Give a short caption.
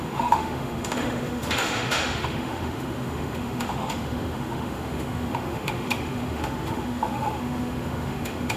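Scattered metallic clinks and knocks of a stainless-steel pressure gauge and its fittings being handled and fitted onto a hose adapter, most of them in the first two-thirds, over a steady background hum.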